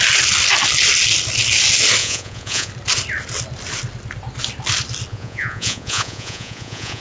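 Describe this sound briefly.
Thin clear plastic bag crinkling and rustling as it is handled.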